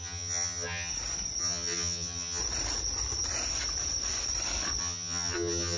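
Crickets trilling in one steady, unbroken high tone, with faint scratching of gloved hands digging through soil and dry leaf litter.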